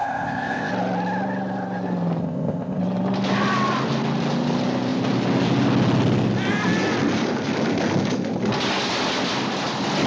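Car engine revving hard, its pitch climbing steadily over several seconds, with short tyre squeals. About eight and a half seconds in, a loud rush of crashing and clattering as the car smashes through wooden crates.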